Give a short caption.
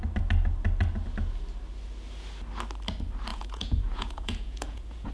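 Spatula stirring and folding white chocolate mousse in a glass bowl.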